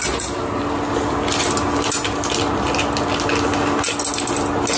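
Spoon clinking and scraping in a metal pot as popcorn kernels are stirred, with a handful of sharp clicks, over a steady hum from the induction cooktop that is heating the pot.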